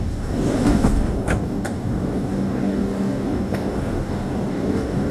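Hawker Siddeley-built MBTA Orange Line 01200-series subway car running: a steady low rumble with a few sharp clicks. From about one and a half seconds in, a steady hum joins the rumble.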